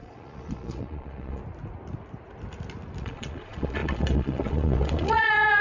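Low rumbling noise that grows louder over a few seconds, then a high voice calls out in a held, slightly falling tone about four and a half seconds in.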